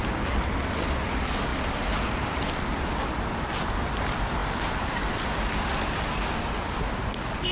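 Steady low outdoor rumble of traffic and wind. A few faint clicks come through, and a short high chirp sounds near the end.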